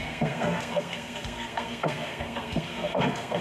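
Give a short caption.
Shrimp, mussels and squid being stirred and tossed with a plastic spatula in a stainless steel pot of butter, with irregular clacks and scrapes as shells and spatula knock against the pot, over a low sizzle.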